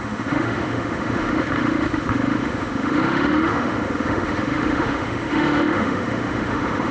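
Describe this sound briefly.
Trail motorbike engine running as it rides a rough dirt track, its pitch rising and falling with the throttle, over a steady clatter and rattle from the bumpy ground.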